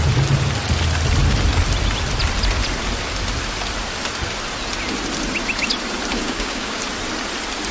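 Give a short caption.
Heavy rain falling steadily.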